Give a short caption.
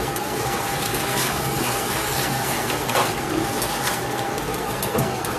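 Composite baseball bat being rolled by hand between the rollers of a bat-rolling press, giving a few scattered light clicks and creaks over a steady hiss and faint steady hum.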